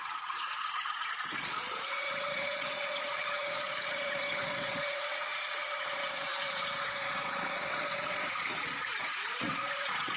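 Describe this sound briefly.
Electric hand mixer running, its beaters churning thick cake batter in a glass bowl, with a steady motor whir.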